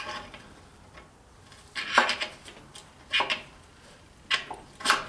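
Slide hammer on a blind-bearing puller: the sliding weight is pulled down against its stop again and again, giving about six sharp metallic clanks a second or so apart, as it tries to draw the front output shaft rear bearing out of an NP208 transfer case's aluminium rear cover. The bearing race is not coming free.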